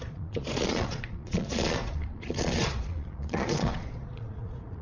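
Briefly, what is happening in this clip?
Chef's knife slicing through shredded red cabbage on a cutting board.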